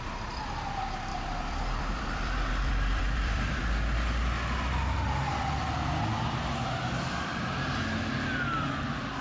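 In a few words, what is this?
siren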